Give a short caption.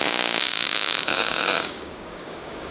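Electric welding arc crackling in two runs.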